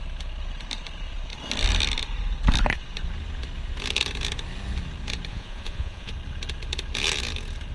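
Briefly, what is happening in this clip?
Dirt bike engines revving.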